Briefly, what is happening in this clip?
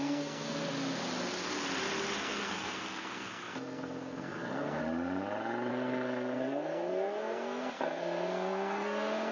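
2016 Audi RS 3's turbocharged 2.5-litre five-cylinder engine under hard acceleration. The revs climb and fall back repeatedly through a series of upshifts.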